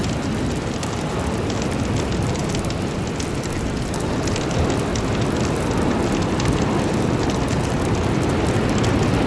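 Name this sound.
ambient noise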